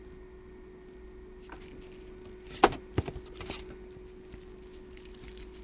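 Shrink-wrapped game components being handled in a cardboard board-game box: a sharp click about three seconds in, then a few lighter knocks and rustling, over a faint steady hum.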